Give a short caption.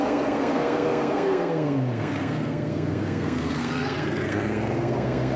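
Race car engines running at speed on the circuit.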